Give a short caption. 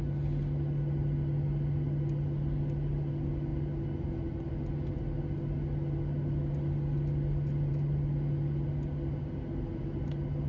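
Boeing 737-800 cabin noise while taxiing: the CFM56-7B turbofan engines at low power give a steady drone with a low hum and a few fixed tones, swelling slightly a couple of times.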